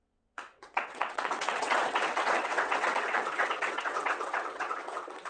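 Audience applauding: a dense patter of many hands clapping starts under half a second in, swells quickly, then slowly dies away near the end.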